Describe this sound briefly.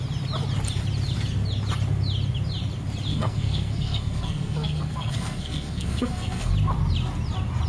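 Backyard poultry feeding, chickens clucking among a flock of Muscovy ducks, with rapid high chirping throughout.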